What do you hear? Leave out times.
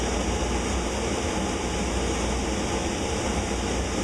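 Table saw starting up.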